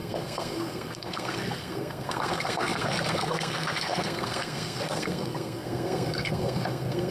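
Wind and choppy water against a small boat, with scattered light knocks and clicks.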